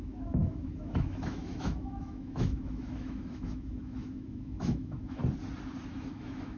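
Scattered soft knocks and thumps, about half a dozen, from things being handled and set down while a bed is tidied, over a steady low hum.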